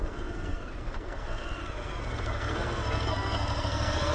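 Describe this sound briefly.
Royal Enfield Interceptor 650's parallel-twin engine running as the motorcycle is ridden slowly.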